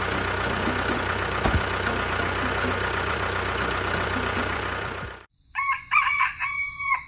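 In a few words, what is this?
motor, birds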